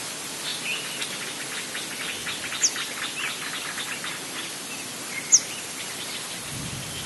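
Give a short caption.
Birds chirping over a steady background hiss.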